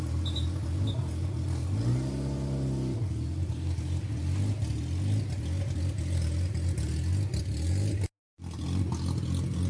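Off-road 4x4 vehicle engine running steadily close by, with a short rev about two seconds in. The sound cuts out for a moment near nine seconds.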